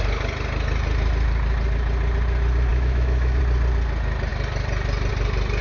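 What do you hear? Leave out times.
Old forklift's engine running, a steady low rumble that gets heavier and shifts in level several times, as when it is being worked.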